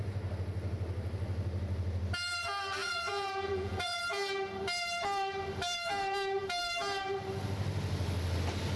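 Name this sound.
passenger train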